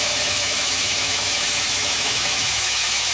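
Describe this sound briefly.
Diced meat sizzling steadily in a frying pan, an even hiss of frying with no break.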